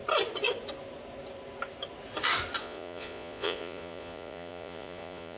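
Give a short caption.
A scattered handful of light metallic clicks and small scrapes.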